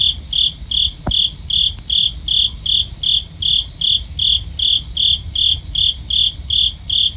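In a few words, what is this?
cricket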